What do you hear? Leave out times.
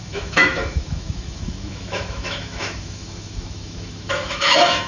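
Scattered clinks and clatters of hard objects knocking together.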